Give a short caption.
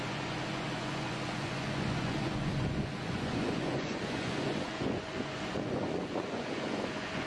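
Concrete-pour site noise: a machine engine hums steadily under a rushing, wind-like noise on the microphone.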